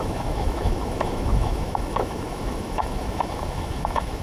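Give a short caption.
Small waves slapping and knocking irregularly against the side of a small fishing boat, over a low wind rumble.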